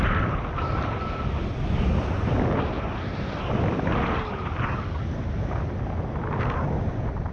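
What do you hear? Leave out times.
Wind buffeting the microphone of a camera carried aloft under a parasail: a heavy, steady rumble that swells in gusts.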